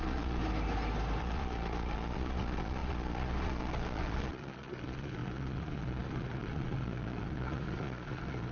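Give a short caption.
Volvo SD110 single-drum road roller's diesel engine running as the roller drives over gravel.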